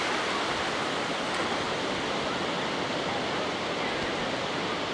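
Steady wash of ocean surf running over the shallows at the shoreline.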